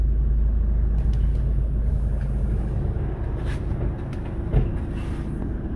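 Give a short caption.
Low, steady rumble of an idling vehicle engine, swelling slightly and easing off.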